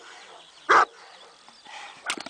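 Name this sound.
dog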